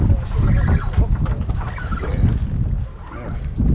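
Wind rumbling on the microphone out on the water, with faint voices in the background.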